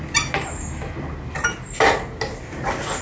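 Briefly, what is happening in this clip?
Hands working a stopped scroll saw, turning the knob by the hold-down foot and handling the upper blade clamp: scattered sharp clicks and knocks.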